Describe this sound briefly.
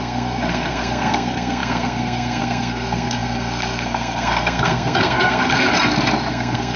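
John Deere 310L backhoe loader's diesel engine running steadily under load as the backhoe digs into earth and brush.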